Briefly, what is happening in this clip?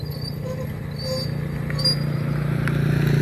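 Engine hum of passing vehicles.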